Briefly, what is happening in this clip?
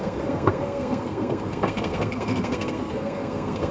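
Electric tricycle in motion, heard from inside its passenger cab: a steady motor whine over road rumble, with the cab body rattling and a few sharp knocks from bumps.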